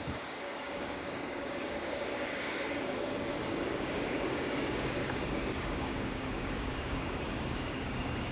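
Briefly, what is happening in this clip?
Jet engines of an ANA Boeing 787 (Rolls-Royce Trent 1000s) as it lands and rolls out along the runway, a steady rumble and roar.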